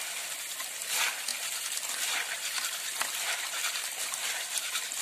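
Small snail shells clicking and rattling against each other and the metal pan as hands scrub them with salt. Underneath is the steady hiss of water pouring from a pipe onto the ground.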